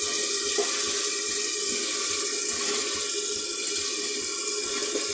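Water running steadily from a tap, a continuous rushing hiss. Over it, a soft knock about a second in and another near the end, as sliced potato and brinjal are scraped into a steel pressure cooker.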